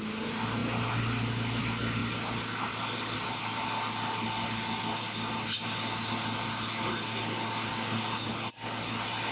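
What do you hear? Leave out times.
The energized high-voltage demonstration trailer gives a steady electrical hum over a hiss.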